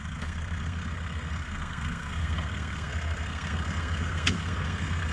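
Toyota LandCruiser 79 series off-roader's engine running at low revs as it crawls over rocks, a steady low rumble growing slowly louder as it comes closer. One short sharp click about four and a half seconds in.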